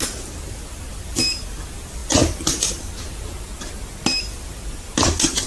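Cheap DIY battery spot welder firing weld pulses into a thin metal strip through a handheld pen probe: a series of about nine sharp, irregularly spaced snaps, two of them followed by a short high beep.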